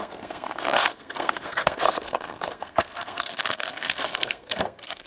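Hands handling and opening a small cardboard trading-card box and sliding out the card inside: rustling, scraping and crinkling of cardboard and wrapper, broken by many small clicks and taps.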